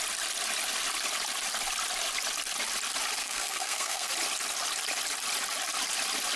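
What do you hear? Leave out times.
Campfire burning: a steady hiss of flames with faint scattered crackles.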